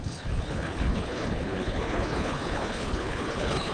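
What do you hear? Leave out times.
Ocean surf washing and breaking over rocks below a pier, with wind buffeting the microphone as a steady low rumble.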